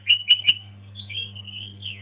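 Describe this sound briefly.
Oriental magpie-robin (kacer) singing energetically.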